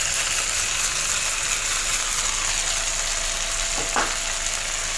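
Shrimp sizzling steadily in a hot frying pan while being dry-fried with garlic, chilli and salt. One short click sounds a little after four seconds.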